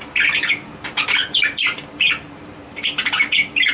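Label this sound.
budgerigar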